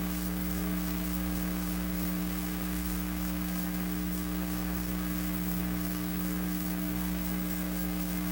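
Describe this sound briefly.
Steady electrical hum with a light hiss and no other sound: the background noise of a silent archival film transfer.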